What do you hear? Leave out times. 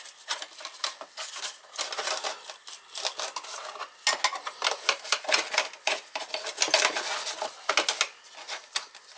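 Oily metal parts of a Beckett oil burner being scrubbed and scraped in a pan of carburetor cleaner, in quick irregular strokes with the parts clinking against each other, to clear off carbon.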